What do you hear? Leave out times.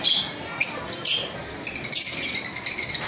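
Lovebirds calling with short, sharp, high-pitched chirps and squawks: a few single calls.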